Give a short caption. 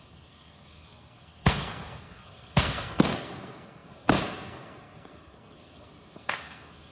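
Fireworks bursting.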